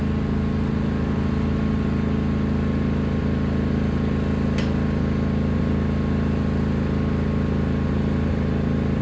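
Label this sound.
lawn tractor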